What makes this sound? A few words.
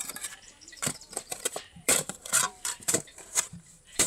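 hand tool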